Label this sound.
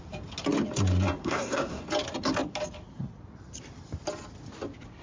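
wiring loom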